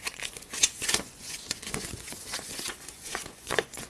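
Paper and plastic bags rustling and crinkling as hands handle the contents of a plastic model kit box: a printed sheet and cellophane-bagged sprues. The sound is a string of irregular short crackles and taps.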